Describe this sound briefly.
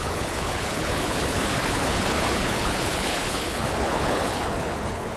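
Waves breaking on a sandy beach.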